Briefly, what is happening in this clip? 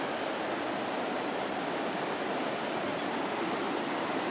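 Waterfall rushing: a loud, steady, unbroken noise of falling water.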